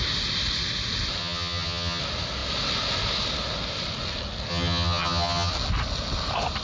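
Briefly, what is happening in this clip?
Wildfire burning through trees: a steady rushing noise with a low rumble underneath.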